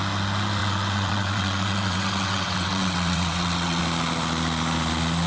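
Semi truck's diesel engine running at full throttle under heavy load as it pulls a weight-transfer sled, a loud, steady drone. Its pitch sags slightly in the second half as the engine lugs down against the sled.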